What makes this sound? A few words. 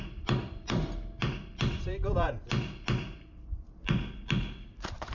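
knocking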